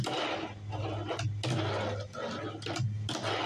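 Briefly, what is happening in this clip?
Tech Deck fingerboard rolling and sliding across a plastic tabletop and rail in repeated short runs, with sharp clicks as the board's trucks and tail knock the table.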